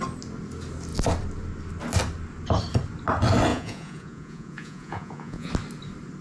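Kitchen knife chopping garlic on a wooden cutting board: a handful of irregular knocks of the blade on the board, the loudest about a second in, with a short cluster near the middle.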